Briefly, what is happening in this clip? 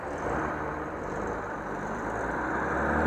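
Road traffic driving through a junction.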